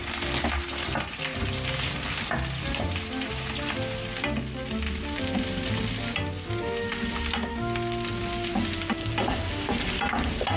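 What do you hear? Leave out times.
Eggplant and onion stir-frying in hot oil in a nonstick wok over high heat.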